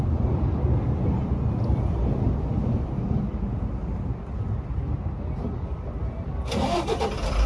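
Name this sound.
vehicle engine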